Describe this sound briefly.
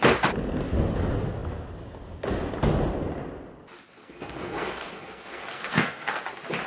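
Cardboard toy box and plastic-bagged race-track pieces rustling and scraping as the box is upended and emptied, with several thuds as the parts drop onto a rug.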